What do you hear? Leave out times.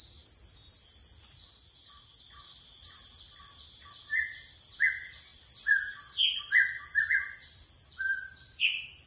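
Tropical forest insects keep up a steady high-pitched buzz.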